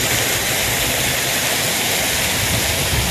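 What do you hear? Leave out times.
Waterfall: a steady, loud rush of falling water.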